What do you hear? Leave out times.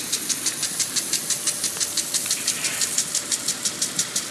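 Impact lawn sprinkler on a garden hose ticking in a steady, even rhythm as it turns, over a faint hiss of spray.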